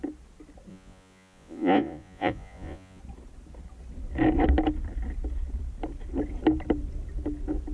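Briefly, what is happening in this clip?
Underwater sound through a camera housing: a low rumble of moving water with many irregular clicks and knocks from the diver's speargun and gear.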